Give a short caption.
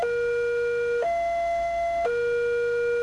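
Railway level-crossing warning alarm from the loudspeaker on the crossbuck pole.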